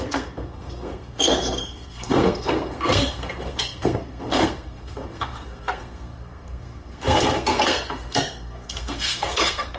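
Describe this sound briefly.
Irregular knocks, clunks and scraping of a rusty Nissan R50 Pathfinder front fender being worked loose and pulled off by hand.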